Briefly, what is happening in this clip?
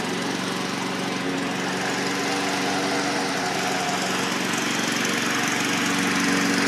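Small petrol engine of a brush cutter running steadily just after being started.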